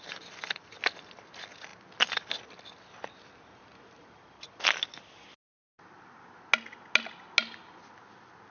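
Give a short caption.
Tungsten tip of a metal survival baton striking brick and stone.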